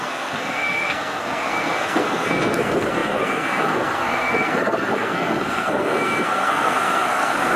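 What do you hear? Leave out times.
Mercedes-Benz Arocs five-axle dump truck's diesel engine running as it pulls away and drives along a gravel quarry track.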